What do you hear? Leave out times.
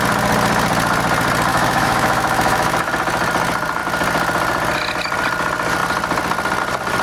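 Small single-cylinder engine of a homemade 4x4 tractor running steadily as the tractor creeps forward.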